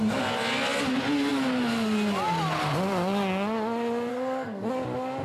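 Škoda Fabia rally car engine at high revs, dropping in pitch as the car slows for a corner, then rising again as it accelerates away, with a brief gear change about four and a half seconds in.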